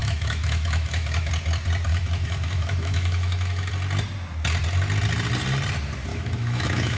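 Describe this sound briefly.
The 1953 Land Rover Series 1's engine, running on the bare chassis and being revved by hand, its pitch rising and falling again and again.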